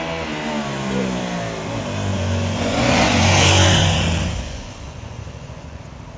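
KTM 990 Adventure's LC8 V-twin running through a GPR aftermarket exhaust as the bike rides up under throttle. It is loudest as it passes close by about three seconds in, its pitch dropping as it pulls away, and it fades quickly.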